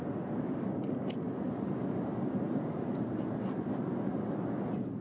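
Steady cabin noise inside an Airbus A380, a dense rumble of engine and airflow noise, with a few faint light clicks.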